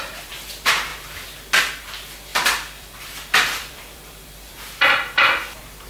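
A thin sheet of pastry dough flapped and slapped as it is stretched by hand: about seven sharp slaps roughly a second apart, the last two close together.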